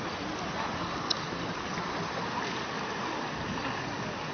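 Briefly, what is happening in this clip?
Shallow sea water sloshing and lapping right at the microphone, with a steady rush of wind noise.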